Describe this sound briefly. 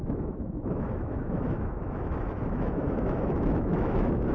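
Wind buffeting an action camera's microphone.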